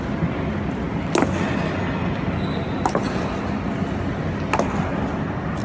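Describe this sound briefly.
Honour guards' boots striking a stone floor in a slow ceremonial march.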